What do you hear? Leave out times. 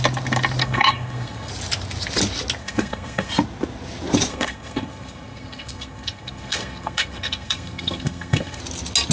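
Socket wrench ratchet clicking in irregular bursts, with metallic clinks of the socket on the propeller nut, as the nut on a Mercury Flo-Torq II propeller hub is tightened toward its 55 ft-lb torque.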